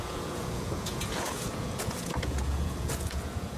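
Steady low machinery hum with a few scattered clicks and knocks. A deeper low rumble comes in about two seconds in and lasts about a second and a half.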